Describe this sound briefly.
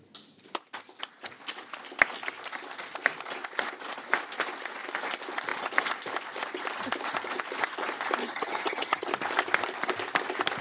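Many people clapping together in a hearing room.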